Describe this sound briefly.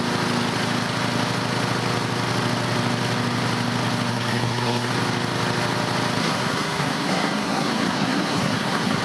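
Riding lawn mower.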